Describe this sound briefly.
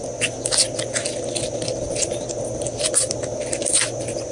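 Glossy slime being squeezed and handled by hand, making sticky clicks and crackling pops.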